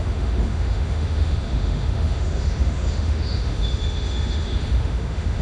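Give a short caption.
Small birds chirping on and off, short high calls scattered throughout, over a steady low background rumble.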